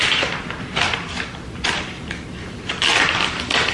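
Candy packaging being handled, giving a few short bursts of crinkling and rustling: one at the start, one about a second in, and a longer one near the end.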